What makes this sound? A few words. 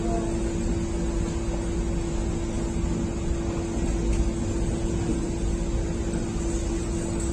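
bakery machinery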